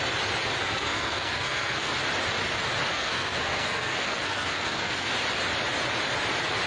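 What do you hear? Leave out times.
Heavy tropical rain pouring down steadily, a dense, even hiss of water that neither builds nor fades.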